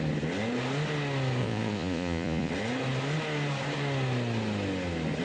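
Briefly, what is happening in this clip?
Mazda 3's small four-cylinder engine revved in about five blips from idle, pitch rising and falling each time. Through a hole in the exhaust pipe ahead of the muffler it sounds loud, raspy and deep.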